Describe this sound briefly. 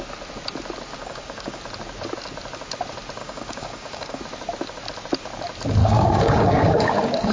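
Scuba diver's breathing heard underwater.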